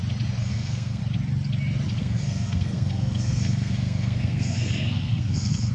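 A steady low engine hum, with short high chirps every second or so and a few faint ticks.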